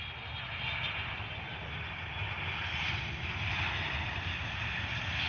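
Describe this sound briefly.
Jet engine noise of a twin-engine wide-body airliner landing.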